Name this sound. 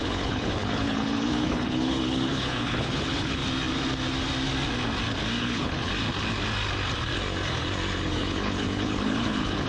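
motorcycle engine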